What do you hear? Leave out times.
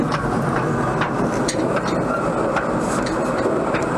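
Replica Lewin 0-4-0 steam locomotive running along narrow-gauge track, heard from on the engine. A steady, loud running noise is scattered with irregular clicks and rattles of wheels and running gear on the rails.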